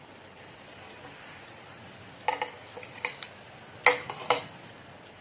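Metal spoon and fork clinking and scraping against a ceramic plate while scooping up food. It is quiet at first, then a run of light clinks starts about halfway through.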